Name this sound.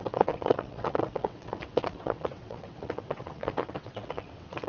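rain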